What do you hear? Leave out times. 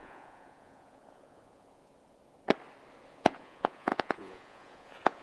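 Fireworks.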